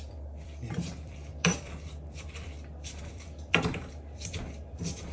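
Stone pestle knocking and grinding in a stone mortar, mashing garlic cloves and rosemary into a paste, in repeated short strokes with a few sharper knocks.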